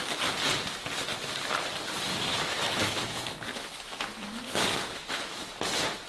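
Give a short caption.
Nylon inflatable sleeping pad rustling and crinkling while it is handled, lifted and folded up to be packed away, with several sharper scrunches along the way.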